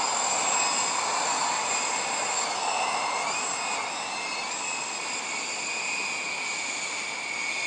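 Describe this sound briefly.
Syma S33G radio-controlled toy helicopter in flight high overhead.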